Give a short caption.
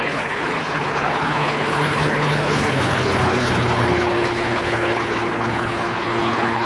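Steady outdoor noise with an engine passing by.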